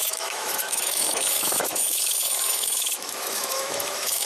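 A flat hand file rasping across the metal body of an old bench vice in long push strokes, a few in a row, each about a second, with short pauses between. It is taking rust and old paint back to bare metal.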